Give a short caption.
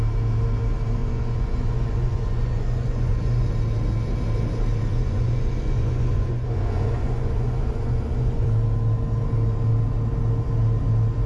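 A peanut combine running while it harvests, heard from inside the cab: a loud, steady low drone of engine and threshing machinery, with a constant whine over it.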